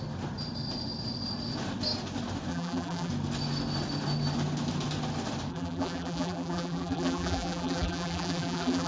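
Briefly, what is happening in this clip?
A plastic bucket scraping into a heap of sand and sand being poured into sacks, in short rasping strokes over a steady rumble of road traffic.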